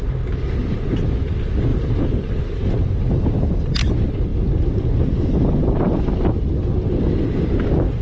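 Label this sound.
wind noise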